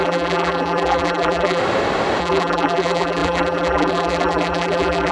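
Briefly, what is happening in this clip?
Steady rushing water noise, even and unbroken.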